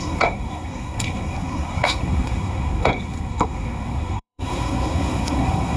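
A blade chopping bombil (Bombay duck) fish on a wooden chopping block: three sharp chops about a second apart, then a lighter fourth. The sound cuts out briefly about halfway through, leaving only a faint, even background.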